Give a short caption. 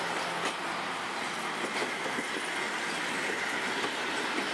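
Ferrocentral passenger coaches rolling past at speed: a steady rushing rumble of wheels on rail, with a constant irregular clatter as the wheels cross rail joints.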